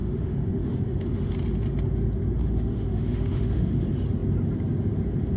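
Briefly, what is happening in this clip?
Steady low rumble inside the cabin of an Airbus A330-300 on the ground, heard from a window seat over the wing, from its Rolls-Royce Trent 700 engines at an even, unchanging level.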